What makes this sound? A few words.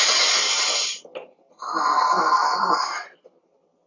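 sniffing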